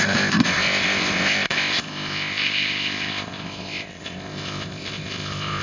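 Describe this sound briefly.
Motocross dirt bike engines revving up and dropping back again and again as riders accelerate and ease off around the dirt track, with more than one bike heard at times.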